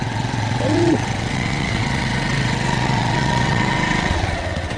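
Bajaj Pulsar 220 motorcycle's single-cylinder engine running steadily as the bike moves off, its note shifting a little after about four seconds.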